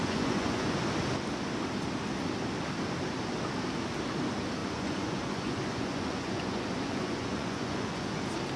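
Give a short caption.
Steady rush of spring water running and splashing, led off a stick into plastic jerrycans.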